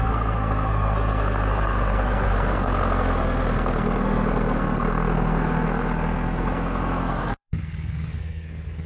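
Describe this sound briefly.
Tractor diesel engines running steadily.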